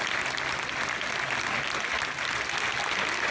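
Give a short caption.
Large stadium crowd applauding: dense, steady clapping from thousands of hands, with some scattered voices mixed in.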